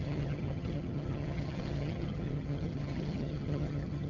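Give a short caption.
Wind buffeting the microphone over water rushing and splashing along the hull of a Mumm 36 racing sailboat under sail, with a faint steady hum underneath.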